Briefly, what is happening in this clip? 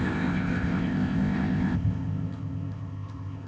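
Forklift engine running steadily up close.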